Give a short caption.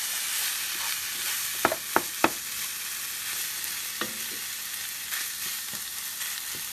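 Ground turkey frying in a pan with a steady sizzle while a wooden spoon stirs and scrapes through the meat, knocking against the pan now and then.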